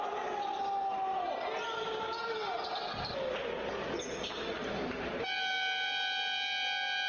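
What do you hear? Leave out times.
Basketball game in a gym: players' and crowd's voices and shouts with a ball bouncing.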